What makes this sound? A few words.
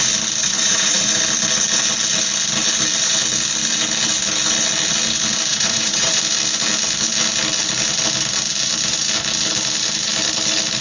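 power tool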